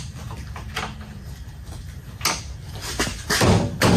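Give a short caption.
Hand tools and metal parts clicking, tapping and knocking as the joystick mount of a Kubota SCL1000 track loader is unbolted and handled.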